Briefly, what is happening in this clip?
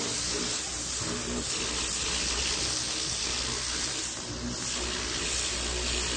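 High-pressure plunger-pump car washer running steadily: its water jet hisses, with the motor and pump humming low underneath.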